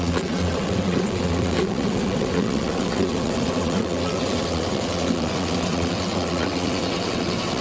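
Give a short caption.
Two coupled DJ-class diesel-electric locomotives passing close by, their engines running loud and steady, with the rumble of wheels on the rails.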